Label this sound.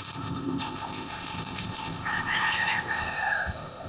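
rooster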